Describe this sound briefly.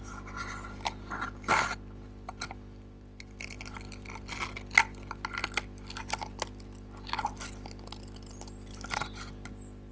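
Fingers scratching, tapping and handling a small kraft cardboard box held right against a clip-on lapel microphone, making irregular crackly scrapes and clicks over a steady low electrical hum.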